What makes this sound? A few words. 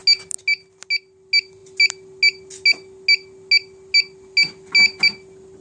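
buzzer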